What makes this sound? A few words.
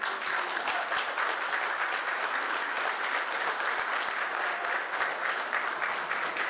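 applause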